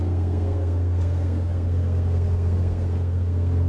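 Motorboat engine running steadily, a deep continuous hum with a hiss over it; the tone of its overtones shifts slightly near the end.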